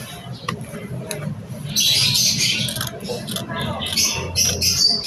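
Cloth rustling as fabric is handled and moved about, with a few sharp clicks. The rustling is loudest about one and a half seconds in and again near the end.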